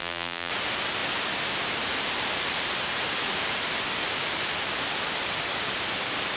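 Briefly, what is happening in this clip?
Steady rush of wind over a camera mounted on an aircraft's wing in flight: a loud, even hiss, strongest in the high range, with no engine note standing out.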